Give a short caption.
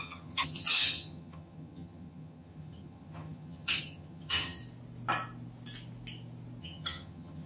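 Cooked crawfish shell being cracked and peeled by hand.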